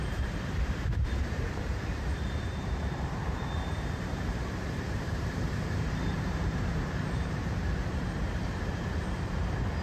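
Steady low outdoor background rumble, with one brief low thump about half a second in.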